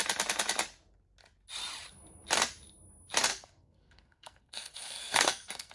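Cordless Milwaukee M12 Fuel impact tool running bolts into an engine's front gear housing case, in several short bursts of rapid clicking hammering. The longest burst, about a second, comes near the start, and the last comes near the end.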